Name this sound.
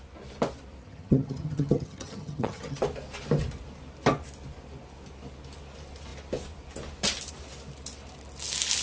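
plastic film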